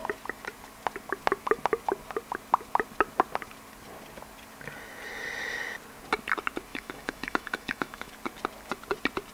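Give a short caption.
Close-miked wet mouth sounds.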